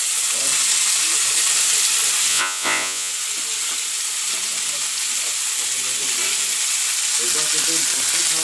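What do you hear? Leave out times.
Sliced raw bitter gourd sizzling loudly in hot oil in a kadai (wok), just added to the pan.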